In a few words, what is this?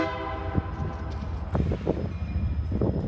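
train horn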